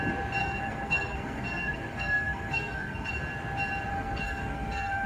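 A railroad bell ringing steadily, a little under two strikes a second, each strike ringing on.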